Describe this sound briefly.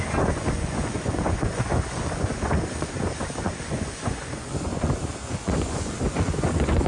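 Wind buffeting the microphone on a fast-moving boat, over the rush of its wake and the boat's motor.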